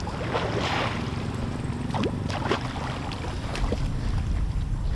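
Water sloshing and splashing as water buffalo shift and wallow in shallow water, with one larger splash about a second in and a few small splashes after, over a low rumble of wind on the microphone.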